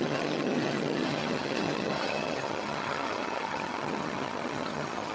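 The last cars of a freight train of empty autorack cars rolling past, their wheel-on-rail noise fading away as the train leaves.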